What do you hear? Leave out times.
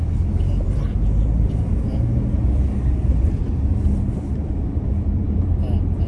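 Car driving along a town street: a steady low rumble of engine and tyre noise.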